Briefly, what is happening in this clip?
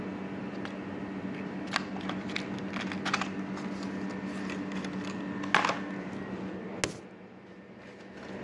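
Plastic packaging of a phone's boxed accessories being handled: crinkling with many small clicks and taps, over a steady low hum.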